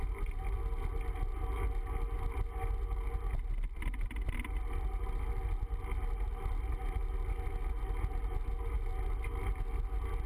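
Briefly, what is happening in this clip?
Wind buffeting the microphone of a bicycle-mounted camera while riding along a road, a steady low rumble with road noise.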